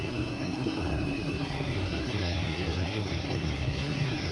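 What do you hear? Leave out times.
Boeing 757 cargo jet on its landing roll, heard from beside the runway.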